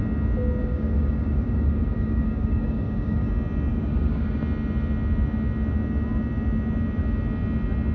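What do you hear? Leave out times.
Turbofan engines of an Airbus A320-family airliner at climb power, heard inside the cabin just after takeoff: a steady roar with a deep rumble, a low drone and a set of high whining tones from the fans.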